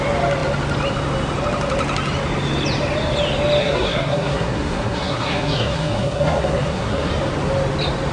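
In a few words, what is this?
bird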